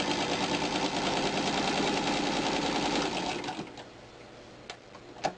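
Motor-driven 1937 Singer Model 127 sewing machine stitching through quilt fabric with a fast, even clatter that stops about three and a half seconds in. A few light clicks follow, then one sharp click near the end.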